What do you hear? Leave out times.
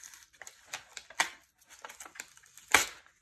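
Folded paper insert and cardboard packaging rustling and crinkling under gloved hands as the paper is handled and unfolded.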